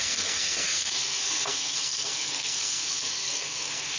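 Chopped onions, bay leaves and whole spices sizzling steadily in hot mustard oil in a stone-coated wok, stirred with a wooden spatula that scrapes and taps lightly against the pan a few times.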